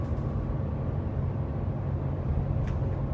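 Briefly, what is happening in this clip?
Volvo B7TL double-decker bus's six-cylinder diesel and ZF automatic gearbox running as the bus drives along, heard from inside the passenger saloon. The engine note steps and shifts in pitch a few times.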